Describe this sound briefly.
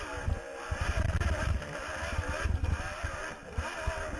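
Dirt bike engine at full throttle up a steep hillclimb, revs surging up and down with knocks and clatter from the rough ground.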